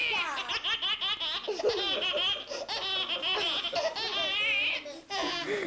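A baby laughing hard in long runs of high-pitched laughter, with a short break about five seconds in.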